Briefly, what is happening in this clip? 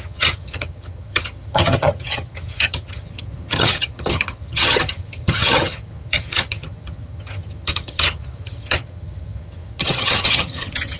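Thin metal craft cutting dies clicking and clinking against one another as they are handled and sorted into piles, in irregular runs of short sharp clicks, with light rustling.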